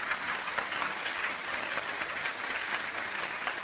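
A large audience applauding steadily: many hands clapping at once.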